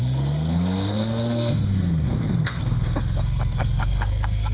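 Rock-crawler buggy's engine revving up over about a second and a half and dropping back as it works at a rock ledge, with a sharp knock just before it settles. It then keeps running under a rapid, regular clicking of about six clicks a second.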